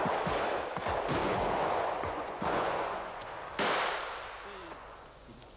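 Shotgun shots fired at driven pheasants overhead, three sharp reports roughly a second and a quarter apart, each trailing off in a long rolling echo. The tail of an earlier shot is still fading at the start.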